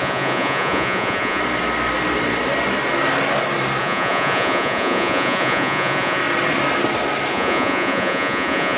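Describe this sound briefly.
Upright vacuum cleaner running steadily as it is pushed back and forth over a rug and floor mat, with a few knocks as it bumps along.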